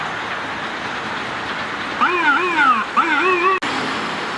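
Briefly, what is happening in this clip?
Steady night road-traffic noise.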